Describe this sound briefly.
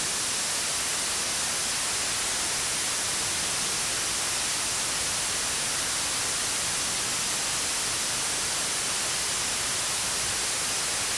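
7-tonne-class liquid rocket engine for the Korean launch vehicle's third stage firing on a test stand: a loud, steady, hissing rush of exhaust noise, unchanging throughout.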